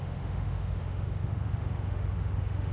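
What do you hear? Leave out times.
Subaru Impreza WRX STI turbocharged flat-four (boxer) engine idling steadily with a low, even exhaust note.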